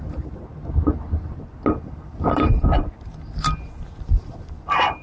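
Metal hand tools (a torque wrench and socket ratchet) clinking and knocking as they are handled, a handful of sharp metallic clicks, some with a brief ring.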